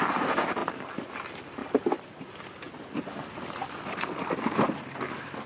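Jeep Wrangler JK crawling slowly over rocks: a low rumble of the vehicle with sharp knocks about one and a half seconds in and again about four and a half seconds in as tyres and suspension meet the rocks, with wind buffeting the microphone.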